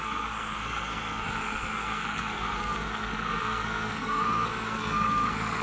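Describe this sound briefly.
Diesel engine of a Shantui mini crawler bulldozer running steadily as it pushes earth.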